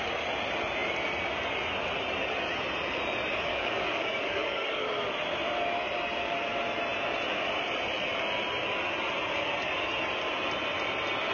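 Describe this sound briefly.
Large indoor arena crowd making a loud, steady, continuous noise of many voices blending together.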